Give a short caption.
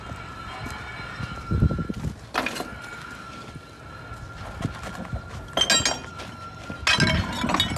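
Pieces of scrap iron clanking against each other and against a metal tin as it is carried on a steel bar.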